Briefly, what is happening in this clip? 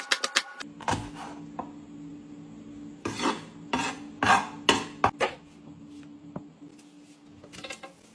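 Sharp knocks of a kitchen knife chopping tomatoes on a bamboo cutting board, coming in irregular clusters, over a steady low hum.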